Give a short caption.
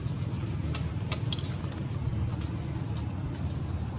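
Steady low outdoor rumble with a few light clicks scattered through it.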